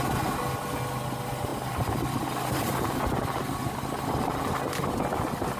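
Kawasaki motorcycle tricycle running along a road, heard from the sidecar: a steady engine hum with a busy rattle of short knocks from the sidecar body.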